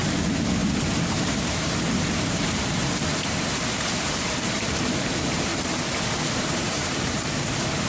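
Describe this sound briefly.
Thunderstorm: steady heavy rain with deep rolling thunder rumbling underneath.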